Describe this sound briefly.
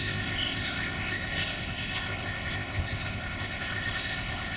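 Steady whine of a camera drone's propeller motors, many even tones held level.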